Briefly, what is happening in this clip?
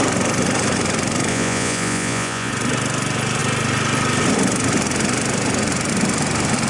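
Engine of a MARKO walk-behind tiller running steadily under load, driving its belt-driven snow-blower attachment as it throws snow. A few short bursts of noise rise over the steady engine note.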